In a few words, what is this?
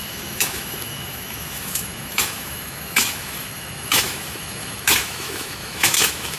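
snaps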